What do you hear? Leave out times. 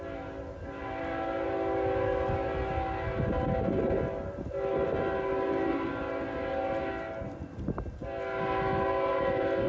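Approaching CN freight locomotive sounding its multi-chime air horn in a series of long blasts with short breaks, over a low rumble.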